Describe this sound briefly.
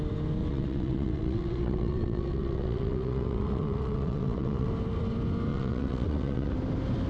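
Suzuki GSX-R motorcycle engine running under way, heard with heavy wind and road noise.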